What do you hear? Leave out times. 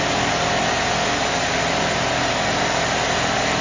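Steady background room noise: an even hiss with a faint low hum, unchanging throughout.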